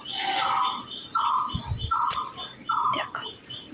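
Birds calling: a run of about five short calls, roughly two-thirds of a second apart, over a faint high chirping that repeats about three times a second. A single sharp click about two seconds in.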